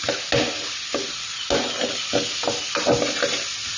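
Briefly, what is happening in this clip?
Minced garlic and chicken sizzling in hot oil in a pan, with a metal spatula scraping and tapping against the pan in quick runs of strokes.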